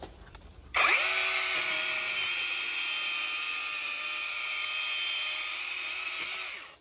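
Vanpore cordless mini chainsaw, a battery-electric saw, spinning up suddenly about half a second in and running with a steady high whine while trimming palm fronds, then winding down near the end.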